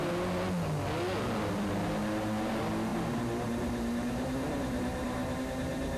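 Several off-road race buggy engines running hard at once, their pitches rising and falling and crossing each other as they accelerate and shift.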